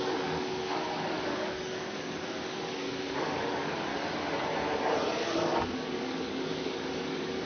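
Vacuum cleaner running steadily, a constant motor hum with suction noise that swells for a couple of seconds midway and then drops back.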